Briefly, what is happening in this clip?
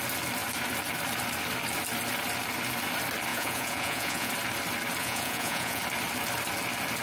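Pot of cassava-leaf and coconut-milk stew simmering and bubbling on the stove, its coconut cream just added, over a steady hum.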